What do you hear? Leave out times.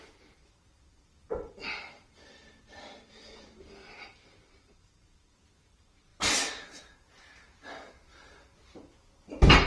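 A man breathing hard in short forceful exhales through a set of T-bar squats with a plate-loaded barbell.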